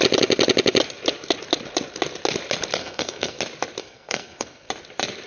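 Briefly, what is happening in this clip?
Paintball markers firing.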